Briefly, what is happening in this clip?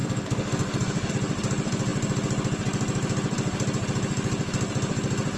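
Go-kart's small four-stroke engine running steadily.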